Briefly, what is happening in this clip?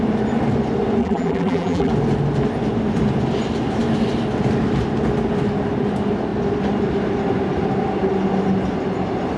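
Seoul Metro 2000-series Line 2 subway train with GEC chopper control running at speed, heard from inside the car.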